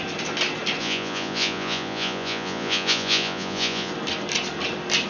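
Lipstick being stroked across the lips, a run of short, faint swishes about three a second.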